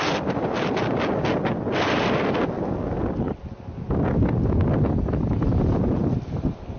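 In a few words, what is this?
wind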